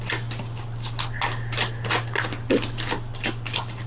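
Tarot deck being shuffled by hand: a run of irregular sharp card snaps and flicks, a few a second, over a steady low hum.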